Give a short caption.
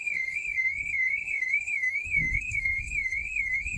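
BMW X5 (E53) factory alarm siren, a junkyard replacement for one that had gone faint, sounding loud.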